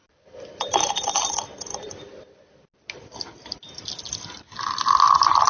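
A bright clinking rattle against glass for about a second, then a thin stream of water poured into a glass jar, splashing for about a second and a half and stopping suddenly.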